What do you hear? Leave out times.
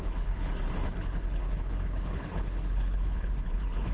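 Vehicle engine running with a steady low rumble, heard from inside the cab.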